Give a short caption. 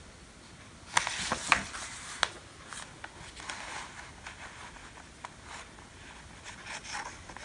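Pages of a picture book being turned and smoothed flat by hand.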